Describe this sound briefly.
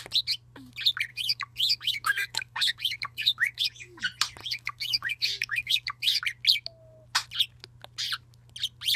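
Budgerigar chattering.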